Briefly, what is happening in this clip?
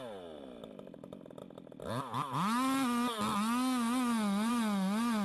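Two-stroke chainsaw revving and idling by turns. In two long spells at high speed.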